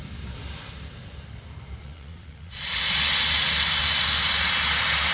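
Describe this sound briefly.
Bombardier Challenger 350 business jet's twin Honeywell HTF7350 turbofans running close by as it taxis: a loud, steady jet roar with a high turbine whine on top.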